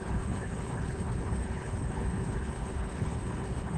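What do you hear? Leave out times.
Steady cabin noise inside a Boeing 717 standing at the gate.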